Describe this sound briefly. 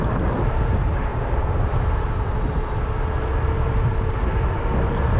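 Varla Pegasus electric scooter riding fast: heavy wind on the microphone and tyre noise, with a steady hub-motor whine.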